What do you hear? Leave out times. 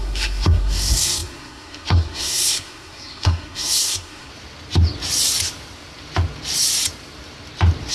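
800-grit abrasive paper on a hand sanding block stroked back and forth along an oiled steel knife blade, cleaning up a freshly etched logo. Each stroke starts with a soft knock as the block lands.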